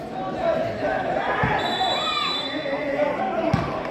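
Players and spectators shouting at an outdoor football match, with two thuds of the football, one about one and a half seconds in and one near the end. A brief high, steady whistle sounds in the middle.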